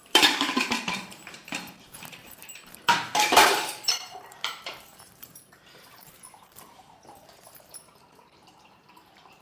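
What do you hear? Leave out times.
Thick mutton gravy slopping out of a cooking pot into a steel pan.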